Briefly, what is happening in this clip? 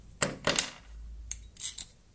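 Sharp metallic clicks and snaps as cutting pliers grip and nip at the toothed rim of a thin steel cup.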